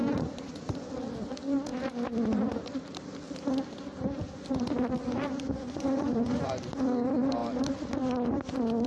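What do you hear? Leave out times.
Large numbers of defensive Africanized honey bees buzzing around an opened hive, a dense steady hum whose pitch wavers up and down as bees fly close past the microphone. The loud, sustained buzz is the sign of an agitated colony defending its honey.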